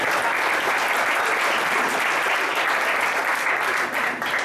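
Small theatre audience applauding, the clapping dying away near the end.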